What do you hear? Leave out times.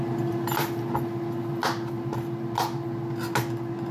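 Kitchen knife slicing a cucumber on a plastic cutting board: a few scattered knocks.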